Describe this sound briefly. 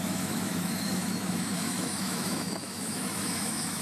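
Gas turbine engine of an MTT Y2K turbine superbike, a Rolls-Royce Allison 250 helicopter turboshaft, running with the bike held stationary.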